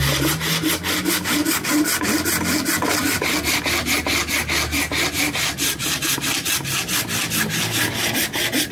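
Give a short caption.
A hand saw ripping lengthwise through a vise-clamped block of Siamese rosewood, a dense hardwood, in quick, steady back-and-forth strokes.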